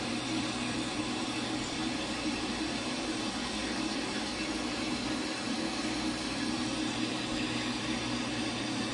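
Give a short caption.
Steady low mechanical hum with a constant hiss and no separate events.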